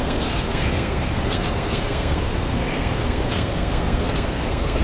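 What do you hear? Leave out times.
A polishing pad rubbing over a copper wire ring, giving soft scratchy strokes in short, irregular runs. The pad is buffing back the liver-of-sulfur darkening to give the copper an antiqued look.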